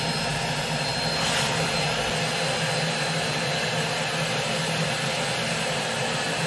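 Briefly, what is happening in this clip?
Carpet extractor's vacuum motor running steadily with a high whine as its wand is pulled over a wool rug, with a few short rises in hiss along the way.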